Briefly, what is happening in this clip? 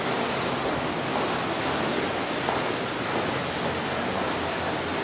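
Steady rushing ambient noise of an underground pedestrian passage, an even din with no distinct events.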